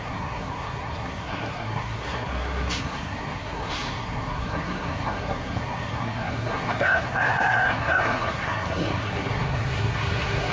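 Ayam kampung (Indonesian village chicken) roosters crowing among caged fowl. The loudest crow comes about six and a half seconds in and lasts around a second and a half.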